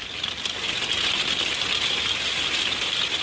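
Storm heard from inside a pop-up truck camper: wind and rain beating on the canvas walls, a dense steady hiss over a low rumble, very noisy.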